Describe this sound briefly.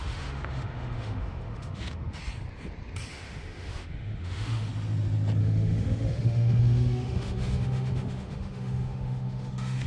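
A steel trowel scraping and rubbing across wet concrete as it is spread and smoothed.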